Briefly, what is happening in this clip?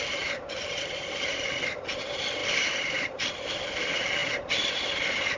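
Wood lathe turning a large wood blank while a hand-held gouge cuts into it: a continuous rasping scrape of the tool shaving the spinning wood, broken by many short gaps.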